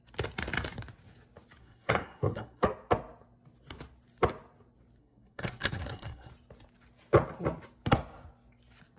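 A deck of oracle cards being shuffled by hand, in several short bursts of slapping and clicking card noise with pauses between.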